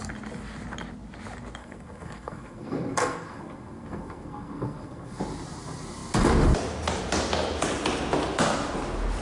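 Soft handling sounds and a light knock, then a single loud thump about six seconds in, followed by footsteps going down stone stairs, a step about every half second.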